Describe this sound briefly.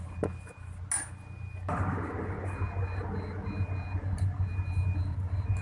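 Clicks and knocks of a Yamaha Mio's stock carburetor being handled and taken off.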